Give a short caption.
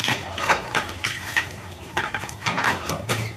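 Small clear plastic bags crinkling and crackling as they are handled, a run of irregular sharp crackles.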